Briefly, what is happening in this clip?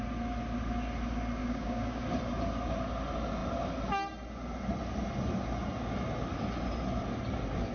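Huwei Sugar Factory's narrow-gauge sugarcane train going by close at hand.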